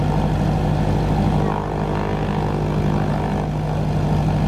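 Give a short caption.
Cessna 172M Skyhawk's four-cylinder Lycoming O-320 engine idling steadily with the propeller turning, at a constant low drone.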